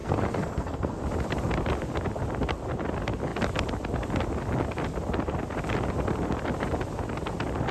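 Wind buffeting the microphone aboard a moving boat: a steady low rumble with many short rushes of noise, and the boat's running noise beneath it.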